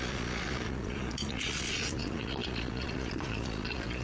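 A person chewing a mouthful of spicy noodles close to the microphone, with a few short, sharp mouth clicks scattered through it. A faint steady low hum runs underneath.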